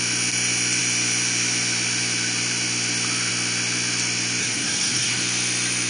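Steady hum and hiss of running aquarium equipment, with air streaming up through a bubble wall in the tank.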